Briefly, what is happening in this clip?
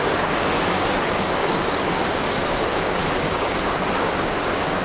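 Waterfall: a steady, loud rush of turbulent falling water, dense and unchanging.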